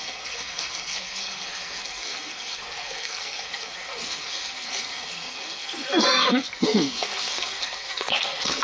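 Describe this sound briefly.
Shallow river running over stones in a steady wash, with light splashes of feet in flip-flops wading through the water.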